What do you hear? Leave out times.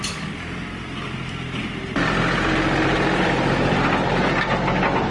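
An engine idling steadily, with a few sharp clicks.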